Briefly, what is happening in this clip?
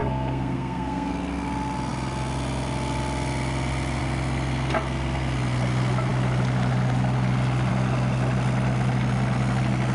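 Yanmar VIO 25 mini excavator's 3TNV76 three-cylinder diesel running steadily, its note shifting a few times as the boom and tracks are worked.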